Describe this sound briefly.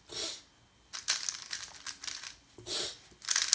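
Plastic 3x3 puzzle cube being turned by hand: its layers click and rattle in quick runs.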